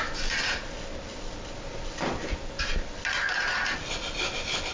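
A wooden float rubbed back and forth over damp sand-cement deck mud, flattening the mortar bed. It makes a regular rasping scrape of about three strokes a second that starts about four seconds in, after a few separate scrapes as the mud is worked by hand.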